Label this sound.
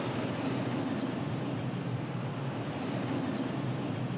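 pickup truck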